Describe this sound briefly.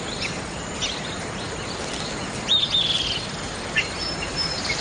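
Wild birds chirping and whistling throughout.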